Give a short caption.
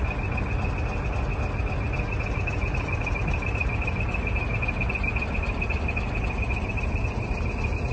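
Steady low rumble of idling truck diesel engines, under a continuous high trill of insects.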